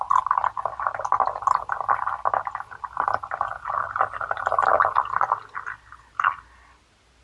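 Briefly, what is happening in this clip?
Water poured in a steady stream into a glass teapot onto loose black tea leaves, splashing as the pot fills.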